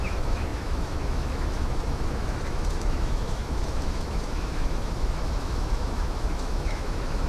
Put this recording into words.
Tånga forest, Vårgårda. Recorded with Tascam DR-100 mk3 and primo EM-172 stereo pair.